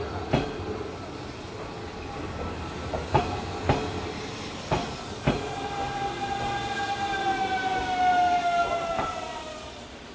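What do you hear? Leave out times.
Hanshin 5500-series electric train approaching and going by, its wheels clicking over rail joints.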